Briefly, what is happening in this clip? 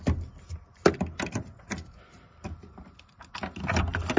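Hands unplugging the electrical connector and working the fuel hose fittings on a fuel pump assembly: scattered plastic clicks and rustling, with a few louder spells of clattering handling noise.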